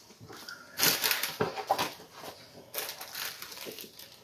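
Rustling and crinkling of things being handled, in two bursts: one about a second in and one about three seconds in.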